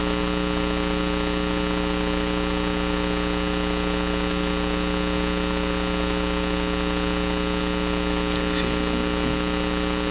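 Steady electrical mains hum, several steady tones layered over a faint hiss, with one faint click about eight and a half seconds in.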